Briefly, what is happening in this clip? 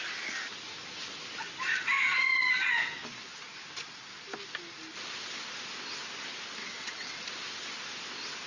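Birds calling over a steady hiss.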